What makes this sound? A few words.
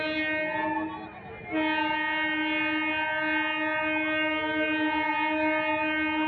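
train horn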